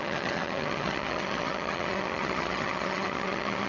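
Engine of a truck-mounted crane running steadily while it drives the hydraulic crane lifting a house section.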